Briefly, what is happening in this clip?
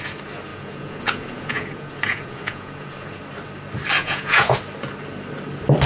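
Raw pounded chicken fillets being lifted off a plastic cutting board and laid onto a plate by hand: soft wet slaps and scattered light clicks.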